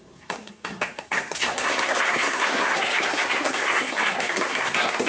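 Audience applauding: a few scattered claps about half a second in, quickly swelling into steady applause.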